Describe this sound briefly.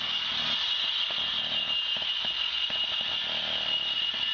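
OO gauge model trains running on the layout: a steady high whine and hiss, with an uneven low rumble that comes and goes.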